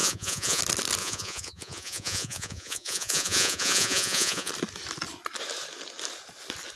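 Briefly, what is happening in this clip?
A plastic bag rustling and crinkling in a bucket of carp bait.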